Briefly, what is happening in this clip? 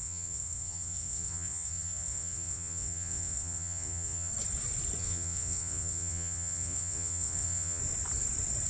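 Insects singing in a continuous high-pitched drone that grows slightly louder over time, with a low rumble underneath.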